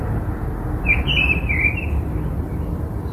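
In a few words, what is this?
bird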